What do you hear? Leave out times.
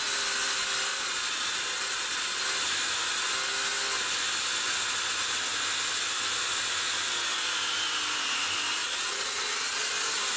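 Portland 14-inch electric chainsaw running and cutting into a log: a steady motor whine whose pitch sags and recovers as the chain bites into the wood.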